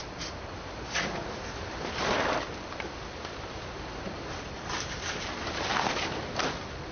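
Large banana leaves rustling and swishing in about six short bursts as they are handled, over a steady background hiss.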